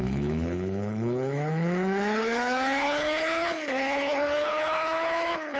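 Engine revving up, its pitch climbing steadily for about four seconds, then holding high with a couple of brief dips before cutting off abruptly.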